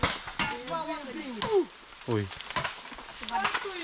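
A machete hacking into a standing green bamboo stalk: several sharp knocks roughly a second apart, with voices in between.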